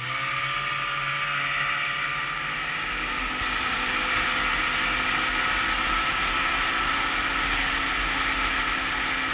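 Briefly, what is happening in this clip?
Ski-Doo Grand Touring snowmobile's two-stroke engine running under way at trail speed, its pitch drifting gently up and down.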